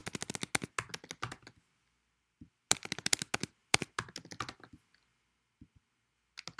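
Typing on a computer keyboard: three quick runs of keystrokes with short pauses between them.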